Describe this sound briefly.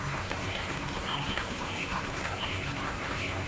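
A shallow rivulet of water trickling steadily along a narrow muddy channel through grass, with a fine, constant burble of small splashes.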